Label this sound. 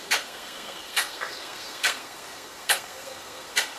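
clock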